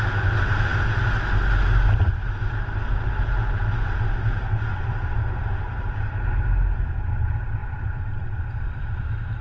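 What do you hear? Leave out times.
Car driving at road speed: steady engine and tyre noise with wind buffeting the microphone.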